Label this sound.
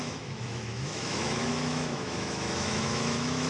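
car engine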